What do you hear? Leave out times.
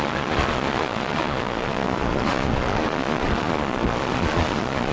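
Rushing whitewater of a creek's rapids around a kayak, with wind buffeting the microphone.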